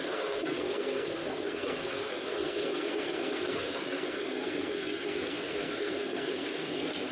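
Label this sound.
water tap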